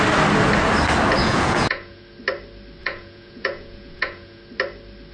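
Street traffic noise, then about two seconds in it cuts to a clock ticking steadily in a quiet room, just under two ticks a second.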